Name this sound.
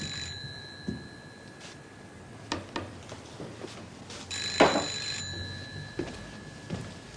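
telephone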